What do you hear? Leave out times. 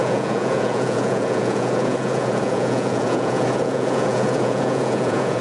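RAF Westland Sea King rescue helicopter hovering close overhead: steady rotor and twin-turbine noise with a thin high whine.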